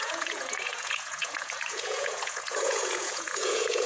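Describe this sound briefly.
Sugar, ghee and water boiling into syrup in an aluminium karahi, crackling and bubbling.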